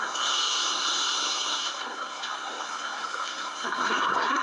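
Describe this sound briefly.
Scuba diver breathing through a regulator underwater: a hiss of inhalation through the regulator alternating with gurgling surges of exhaled bubbles.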